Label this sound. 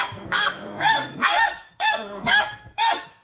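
puppy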